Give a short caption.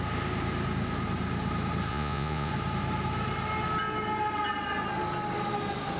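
A CSX coal train of empty hoppers drawn by diesel locomotives approaches and passes, growing louder.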